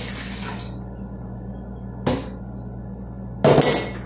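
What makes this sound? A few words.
pouring liquid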